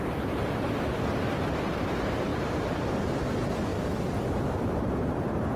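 Ocean surf breaking and washing up a sandy beach: a steady rushing noise of waves, its upper hiss thinning near the end.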